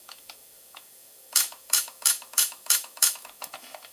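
Ellex Ultra Q Reflex YAG laser firing a quick run of shots into the vitreous to vaporize floater debris, each shot a sharp click. The clicks come about three a second, starting about one and a half seconds in, with a few fainter clicks near the end.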